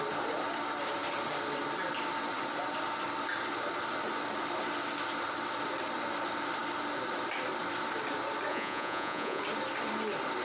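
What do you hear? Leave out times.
Classroom room tone: a steady hiss with a constant electrical hum, a few faint clicks, and faint voices in the background.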